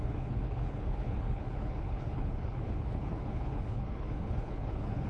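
Steady engine, tyre and wind noise inside a moving vehicle's cabin at road speed, mostly a low drone.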